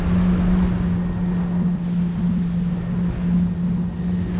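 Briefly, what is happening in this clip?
Jet ski engine running at a steady pitch over rushing water, with wind noise on the microphone.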